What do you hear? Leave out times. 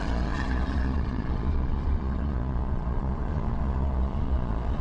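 Steady road and engine rumble of a car cruising on a highway, with tyre hiss, heard from inside the moving car.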